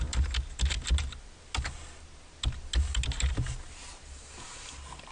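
Typing on a computer keyboard: quick bursts of keystrokes that stop about three and a half seconds in.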